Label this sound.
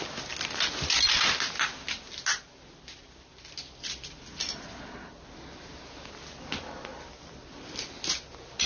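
clatter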